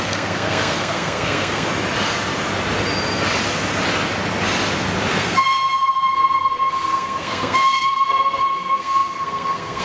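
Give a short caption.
Peppercorn A1 Pacific steam locomotive 60163 Tornado hissing loudly as it vents steam.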